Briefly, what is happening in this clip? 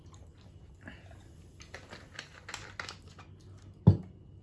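Cola pours from a plastic Coca-Cola bottle into a glass, with faint fizzing, small handling clicks and eating noises.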